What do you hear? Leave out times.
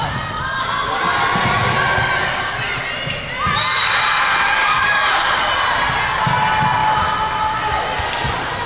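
Volleyball play on a hardwood court in a large, nearly empty gym: players shouting and calling to each other, sneakers squeaking and the ball being struck.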